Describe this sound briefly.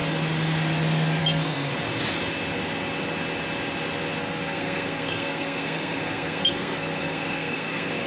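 Haas VM3 vertical machining centre's spindle running at high speed, about 9,500 RPM, with a steady hum and a high hiss.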